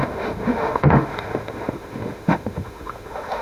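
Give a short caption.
Oars rowing an inflatable boat: irregular swishing, splashing strokes in the water.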